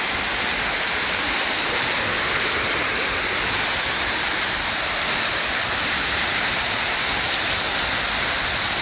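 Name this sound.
waterfall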